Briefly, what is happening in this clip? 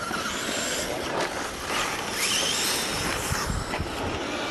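1/10-scale radio-controlled stadium trucks racing: several small motors whining, rising and falling in pitch as they accelerate, brake and pass.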